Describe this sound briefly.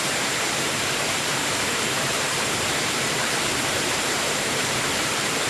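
Steady, even hiss of water.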